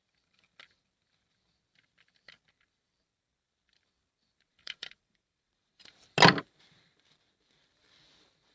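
A screwdriver working a terminal screw on a plastic pressure-switch housing, heard as a few small, scattered clicks. About six seconds in there is a single sharp knock, the loudest sound.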